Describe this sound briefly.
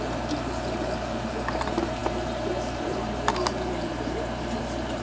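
Aquarium aeration: bubbles streaming up from an air stone, a steady bubbling and churning of water over a constant low hum, with a few light clicks scattered through.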